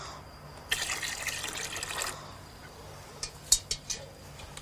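Liquid poured into a metal pail for about a second and a half, then a few light knocks near the end.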